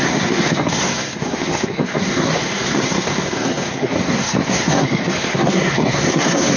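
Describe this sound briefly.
Wood lathe turning a large redwood blank while a turning tool cuts into it: a steady rough shaving, scraping noise with many brief breaks, over a faint steady high whine.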